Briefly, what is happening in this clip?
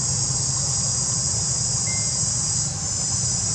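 Steady, high-pitched chorus of insects.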